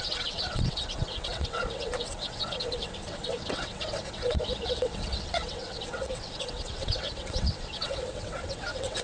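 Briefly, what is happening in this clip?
Birds chirping and calling in a steady chorus.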